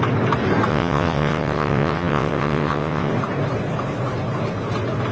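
Horses' hooves clip-clopping in quick, irregular clatter over a steady rumble of carriage wheels on a road: busy horse-drawn traffic.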